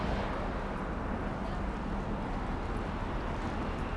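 Steady outdoor city background noise with a low hum running under it.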